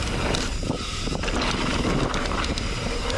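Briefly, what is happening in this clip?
Wind buffeting the microphone and tyres running over a dirt trail at speed, with a steady rush and many small rattles and knocks from the mountain bike on rough ground.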